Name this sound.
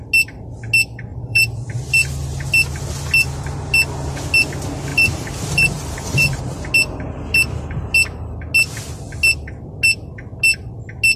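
turn signal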